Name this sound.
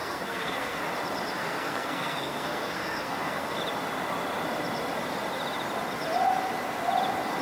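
insects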